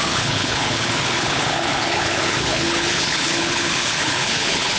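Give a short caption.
Chicken masala sizzling steadily in a black wok.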